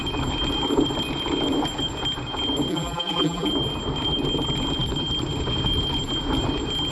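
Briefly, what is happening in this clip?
Growler mountain bike clattering over rough sandstone, its tyres crunching on rock and grit while the frame, chain and components rattle and knock in an irregular stream. A thin steady high whine runs underneath.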